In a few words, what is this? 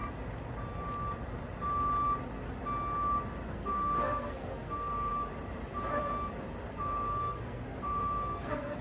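reverse alarm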